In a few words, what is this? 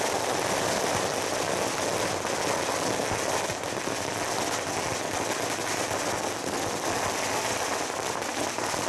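firecrackers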